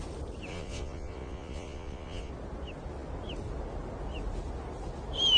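Golden eagle chicks begging as they are fed: short, high cheeps, each sliding down in pitch, every half second or so, with one longer, louder down-slurred call near the end.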